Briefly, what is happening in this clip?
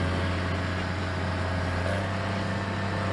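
New Holland T7040 tractor's six-cylinder diesel running hard under load, towing a forage wagon that is picking up grass.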